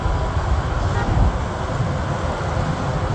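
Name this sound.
jet airliner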